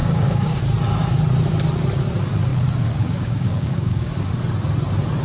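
Outdoor background noise: a steady low rumble with a thin, high, steady whine above it and a few faint short high notes.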